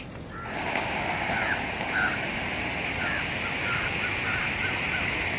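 Outdoor ambience: a steady hiss that sets in about half a second in, with a run of short bird calls, several in quick succession.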